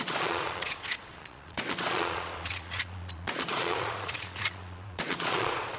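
A .45-70 Henry Side Gate lever-action rifle fired five times, about one and a half to two seconds apart. Each shot echoes away, and the lever clicks as it is worked between shots.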